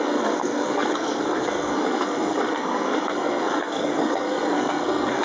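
Srida film laminating machine running: a steady mechanical hum and whir with frequent irregular clicks and ticks as printed sheets feed through its rollers and conveyor.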